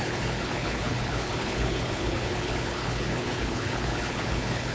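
Steady hiss with a low hum underneath and no distinct events: room noise from a running fan or the recording itself.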